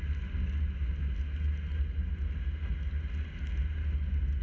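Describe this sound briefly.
Steady low rumble of wind and tyre noise on a GoPro mounted on the hood of a car driving on wet roads in the rain.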